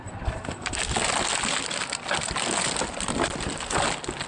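Plastic wrapping crinkling as plastic-wrapped mixer-grinder jars are handled in a cardboard box, with a few sharp knocks in the second half.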